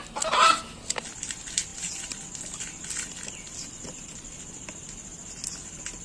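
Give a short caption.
Chickens clucking.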